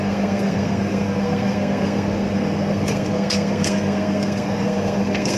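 Steady hum of room ventilation, a fan or air-conditioning motor, holding one constant low tone. A few faint clicks come about three and a half seconds in.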